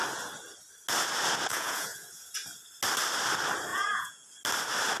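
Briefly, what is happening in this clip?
Fireworks cake firing: a sharp crack and a few small pops, a short pause.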